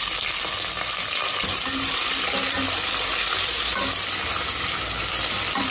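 Freshly added sliced onions frying in hot oil and ghee in a stainless steel pressure cooker, a steady sizzle. A slotted spatula stirs them, knocking against the pot a few times.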